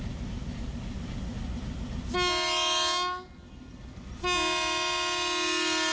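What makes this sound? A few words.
train horn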